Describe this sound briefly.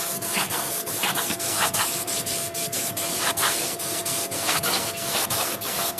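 Compressed-air spray gun hissing as it sprays paint onto a sheet-metal fuel tank, in many short irregular passes.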